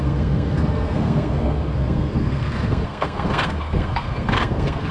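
Mercury outboard motor running as the boat moves slowly ahead, over wind on the microphone and water rushing past the hull. A few short sharp sounds come in the last two seconds.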